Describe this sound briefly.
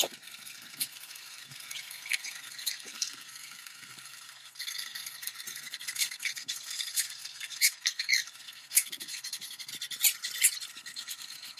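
Nili Ravi buffaloes being hand-milked into steel buckets.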